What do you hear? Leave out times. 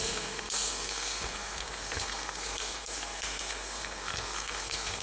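Handheld whiteboard eraser wiping across a whiteboard: scratchy rubbing strokes with many sharp little clicks and taps.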